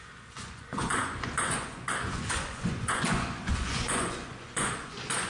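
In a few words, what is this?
table tennis ball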